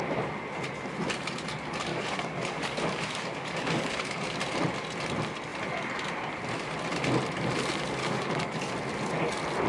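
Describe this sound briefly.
Meitetsu 2000-series μSky electric train running at speed, heard from inside the car: a steady rolling rumble of wheels on rail.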